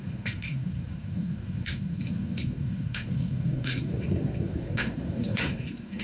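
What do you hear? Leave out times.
Plastic K'nex pieces being handled and snapped together: irregular sharp clicks.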